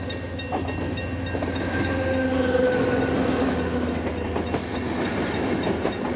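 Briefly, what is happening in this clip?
A passing train: first a low engine hum as it approaches.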